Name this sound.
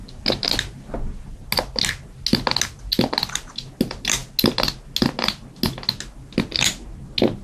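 clicks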